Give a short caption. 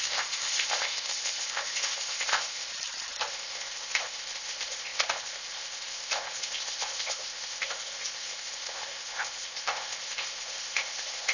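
Breadcrumb-coated egg chops deep-frying in hot oil: a steady sizzle full of small crackling pops, as hot oil is spooned over their tops.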